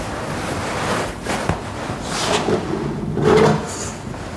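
Gloved hands handling metal film cans and a reel of film: quiet rubbing and sliding, with one light click a little under two seconds in.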